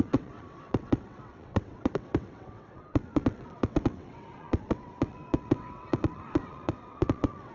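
Fireworks going off in a rapid, irregular string of sharp bangs, about three a second, with voices underneath.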